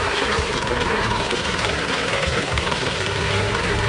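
Paddlewheel pond aerators running: a steady motor drone mixed with the wash of churned water, with a low hum that grows a little stronger near the end.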